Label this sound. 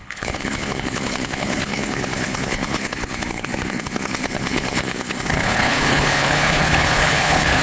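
brush cutter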